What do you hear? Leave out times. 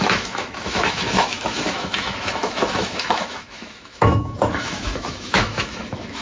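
Light, scattered clicks and taps of frozen pesto cubes being handled and dropped into a bowl.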